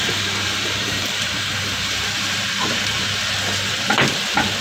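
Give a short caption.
Minced kefta meat with grated tomato and onion being mixed and pressed in a frying pan.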